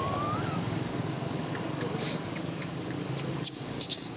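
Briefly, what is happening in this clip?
Baby long-tailed macaque calling.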